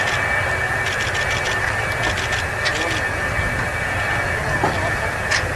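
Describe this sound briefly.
A distant F-4EJ Kai Phantom II's twin J79 turbojets at low power as the jet rolls out on the runway after landing: a faint, steady high whine. A few short higher calls stand out at times over it.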